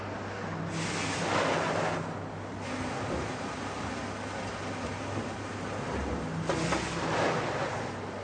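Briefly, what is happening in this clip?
Automatic vertical form-fill-seal granule packaging machine running with a steady low hum.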